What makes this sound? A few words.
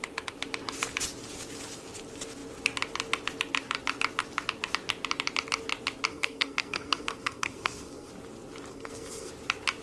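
keyboard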